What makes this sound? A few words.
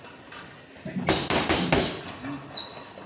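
punching bag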